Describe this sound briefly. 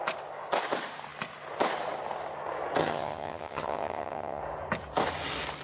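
A 19-shot, 20 mm consumer firework battery (Moon Explorer) firing. Sharp bangs follow one another with a hissing crackle between them.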